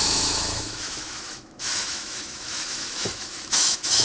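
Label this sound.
airbrush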